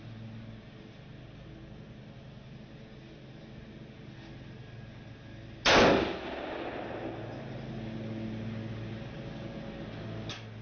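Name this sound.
rifle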